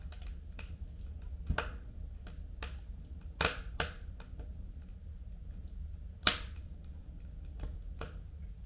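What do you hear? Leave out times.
Fire in a home fireplace crackling: irregular sharp pops and snaps, a few much louder than the rest, over a low steady rumble.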